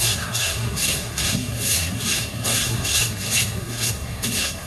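Thick poha (flattened rice flakes) being stirred with a silicone spatula in a kadhai as they dry-roast toward crisp: a rhythmic dry rustling scrape, a few strokes a second, over a steady low hum.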